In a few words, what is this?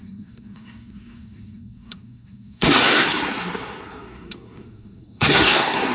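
rifle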